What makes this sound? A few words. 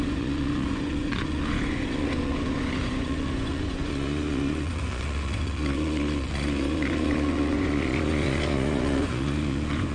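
motorcycle engine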